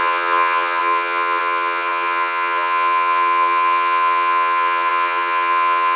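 Handheld electric power saw running steadily with a high, even whine.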